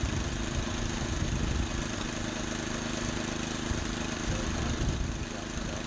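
Small gasoline engine of a homemade rail cart running steadily at a constant speed, over the low rumble of its wheels rolling on the rails.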